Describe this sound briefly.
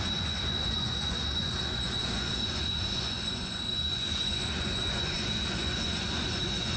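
Jet trainer turbofan engines running, a steady rumbling roar with a sharp high whine held at one pitch.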